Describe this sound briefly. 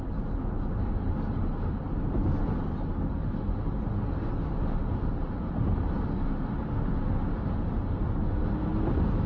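A car driving at highway speed: a loud, steady rumble of tyres, wind and engine, heaviest in the deep range, heard from inside the car.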